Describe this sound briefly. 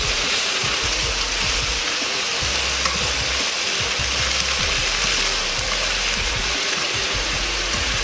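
Vegetables (cabbage and bean sprouts) sizzling steadily in a frying pan on low heat, with wooden chopsticks clicking and scraping against the pan as they are stirred.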